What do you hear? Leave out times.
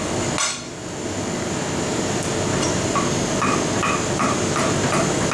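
Chef's knife slicing chorizo into rounds on a thick wooden chopping block.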